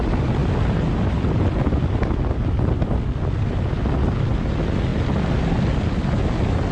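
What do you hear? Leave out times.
Wind buffeting the microphone of a moving car, over steady road rumble: a dense, unbroken low rumble with no separate events.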